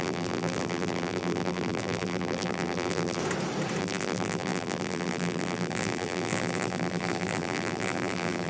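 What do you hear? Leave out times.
Wright Solar-bodied Scania single-deck bus under way, heard from inside the passenger saloon: the diesel engine and drivetrain run steadily.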